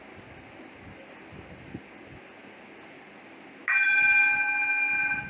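A singing bowl struck once about three and a half seconds in, ringing with several clear overtones for about a second and a half before fading. Before the strike there is only a faint hiss.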